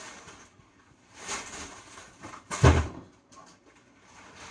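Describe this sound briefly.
Household knocks and clatter as groceries are put away.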